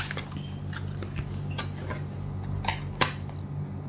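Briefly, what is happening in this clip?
Packaging being handled: a cardboard tray of bottles lifted out of a shipping box and foam packing blocks moved, giving scattered light clicks and knocks.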